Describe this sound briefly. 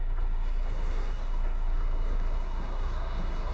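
Reversing alarm on an articulated lorry beeping in a steady, even series while the truck backs its trailer, over the low running of the Scania tractor unit's diesel engine.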